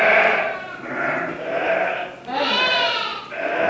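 Lambs bleating, several calls one after another, with one long quavering bleat about two and a half seconds in.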